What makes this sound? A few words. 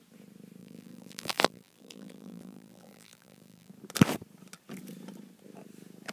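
cat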